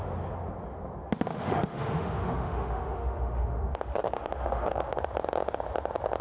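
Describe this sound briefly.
Fireworks display: aerial shells bursting in repeated bangs.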